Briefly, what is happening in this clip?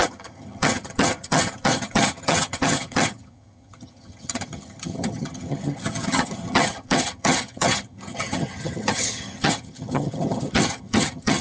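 Claw hammer striking a live oyster's shell again and again, trying to crack it open.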